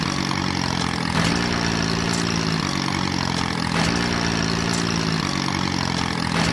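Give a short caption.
Tractor engine idling steadily.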